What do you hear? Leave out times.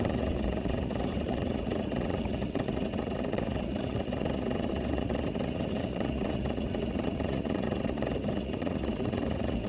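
A boat engine idling with a steady hum.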